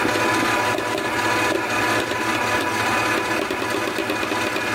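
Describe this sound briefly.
Electric stand mixer running steadily, its flat beater working a butter-and-flour cookie dough in a metal bowl.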